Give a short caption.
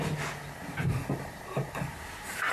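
Workbench drawer being pushed shut, with several knocks and the rattle of pencils and pliers in their trays.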